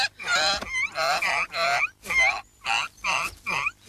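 Pigs squealing in a hungry racket: a run of short, high squeals, about two a second.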